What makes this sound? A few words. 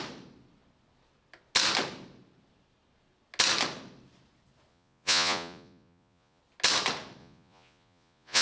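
airsoft rifle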